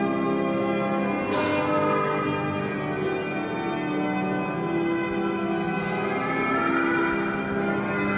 Altamura BA, Italie - a wedding ceremony
a wedding ceremony in the cathedral of Altamura